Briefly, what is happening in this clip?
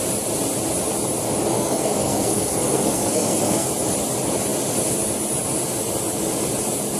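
JetCat PHT2 model helicopter turbine running steadily and turning the main rotor of a scale Alouette II model, a steady rushing noise with a thin, high whine over it.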